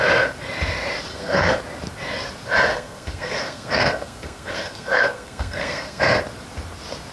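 A woman breathing hard, with a short, sharp exhale about once a second, in time with her knee-drive reps in a plank.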